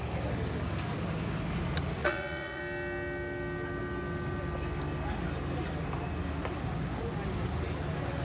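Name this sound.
church bell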